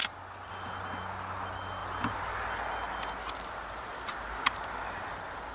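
Steady background hiss with a faint low hum and a few scattered sharp clicks.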